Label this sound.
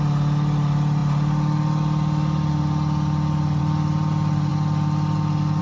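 car engine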